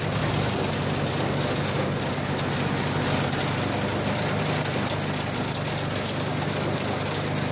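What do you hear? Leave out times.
Steady, continuous engine noise from a homemade firewood processor's hydraulic power unit running, with a Kubota tractor's diesel engine running alongside; a low hum holds throughout with no distinct knocks or cuts.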